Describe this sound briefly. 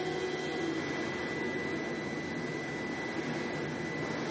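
Steel pipe induction heat treatment line running: a loud, steady machine noise with a constant high-pitched whine over it.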